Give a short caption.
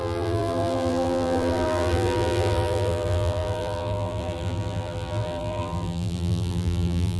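Norfolk Southern diesel freight locomotive's multi-tone air horn sounding one long blast as it passes, its pitch dropping slightly as it goes by.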